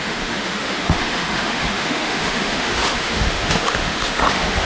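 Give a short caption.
Shallow creek running over rocks, with the hiker's footsteps crunching on stones and dry leaves.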